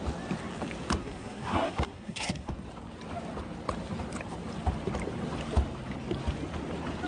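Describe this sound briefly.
Lake water splashing and lapping against a plastic pedal boat's hull as it is pedalled along, with many small irregular splashes, wind buffeting the microphone, and a steady low hum underneath.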